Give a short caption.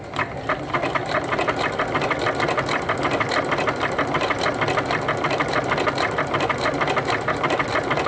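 Janome MC9000 computerized sewing machine stitching a decorative stitch at a steady speed.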